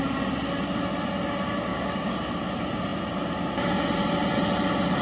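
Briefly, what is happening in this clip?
Tractor engine working under load, driving a forage harvester that chops corn for silage and blows it up the spout into the wagon.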